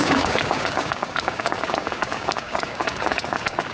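Audience applauding: many hands clapping in a quick, irregular patter.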